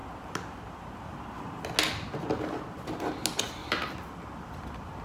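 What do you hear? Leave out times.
Plastic pry tools clicking and scraping against the seam of an iPod Classic's case as it is pried open, with small knocks of plastic tools on a wooden table.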